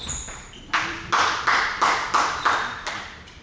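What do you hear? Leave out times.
Table tennis rallies in a large hall: the ball clicking back and forth off the bats and the table in quick runs, with short high pings.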